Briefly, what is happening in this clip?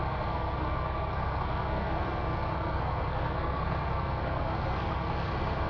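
Volvo D13 inline-six turbo diesel engine running steadily at idle.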